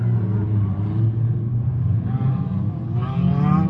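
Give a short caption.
Several stock-car engines racing at once around a dirt track, revving hard, their pitches rising and falling as the cars accelerate, lift and pass. A few short knocks come through among them.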